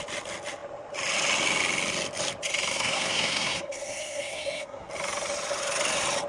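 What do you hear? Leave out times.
Turning tool cutting into a spinning wooden workpiece on a wood lathe: a continuous rasping scrape of steel on wood, broken again and again by short gaps as the tool eases off.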